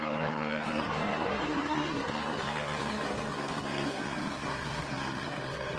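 Twin turbofan engines of a US Air Force C-32A (Boeing 757) running as the jet rolls along the runway: loud, steady jet noise with several low hum tones that drift slowly in pitch, easing off slightly near the end.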